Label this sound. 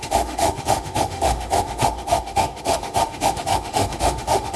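grater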